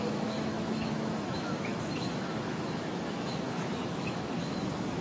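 Outdoor ambience with faint, scattered bird chirps over a steady background hush; a low steady hum stops about a second in.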